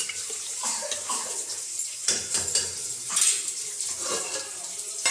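A ladle stirring thin chana dal in an aluminium pan, scraping and knocking irregularly against the metal as the liquid sloshes, with a sharper metal knock near the end.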